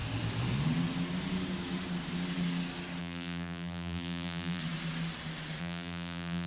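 P-51 Mustang V-12 aircraft engine in a modified pulling tractor, revving up about half a second in as the tractor launches with the sled, then running hard at a fairly steady pitch under load.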